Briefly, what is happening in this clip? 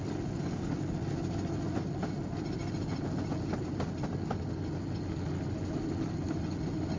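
The small engine of a motorized railcart running steadily as the cart rolls along the rails.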